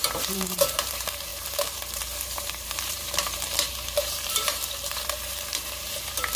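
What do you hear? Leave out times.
Onion, garlic and tomato frying in oil in a stainless-steel pot, with a steady sizzle, while metal tongs stir them, clicking and scraping against the pot at irregular intervals.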